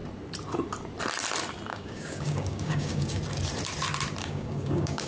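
Plastic snack packet crinkling loudly as it is torn open, then a quick run of small clicks as hard, crunchy snack pieces drop into a stone mortar. A low steady hum sets in about two and a half seconds in.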